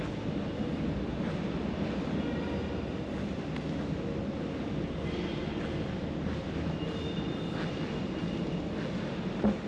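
Steady low rumbling background noise with a faint steady hum, and a few faint short high tones now and then.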